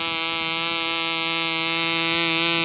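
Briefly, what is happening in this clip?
Taipan 1.00 cc model diesel engine, a small two-stroke, running at full speed on a test stand with its propeller turning: a high-pitched buzz.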